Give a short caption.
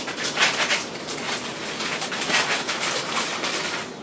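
Irregular rustling and scuffing as a person crouches and picks up dog poo from the ground.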